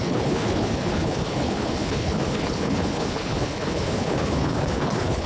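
Strong storm wind blowing through trees, a steady rushing noise, with a short sharper burst a little after four and a half seconds in.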